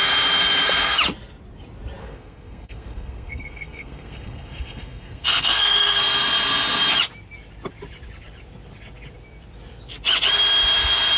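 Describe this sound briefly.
AEG cordless drill running flat out with a small bit in steel, drilling pilot holes through a base plate.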